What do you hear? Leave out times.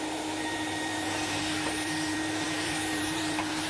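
Numatic NV200 cylinder vacuum cleaner running steadily with a constant motor hum as its floor tool is pushed over carpet, with a few light knocks scattered through.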